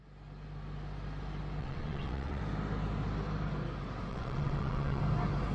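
Fire truck engine running steadily with a low hum, fading in over the first half second and growing a little louder about three quarters of the way through.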